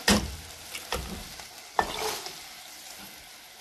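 Green salsa sizzling as it fries in hot oil in a pot, broken by three sharp knocks about a second apart, the first the loudest.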